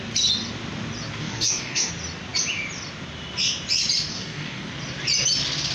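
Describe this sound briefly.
Lutino peach-faced lovebirds calling.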